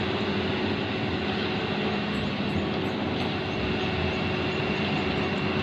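Hitachi crawler excavator's diesel engine running steadily under work, a dense, even mechanical noise with a constant low hum and a faint high whine.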